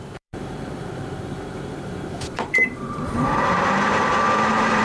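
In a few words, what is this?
microwave oven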